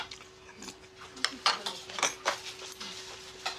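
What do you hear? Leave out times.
Metal chopsticks and utensils clinking and scraping against dishes while food is picked up, in a dozen or so scattered sharp clicks.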